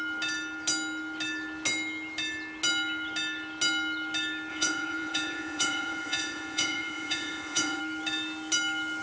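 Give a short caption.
Level crossing warning bell on an AŽD 71 signal, struck in a steady, even rhythm with each stroke ringing on: the crossing is warning that a train is approaching.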